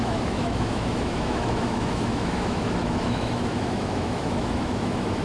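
Steady outdoor background rush with a faint low hum, even in level throughout.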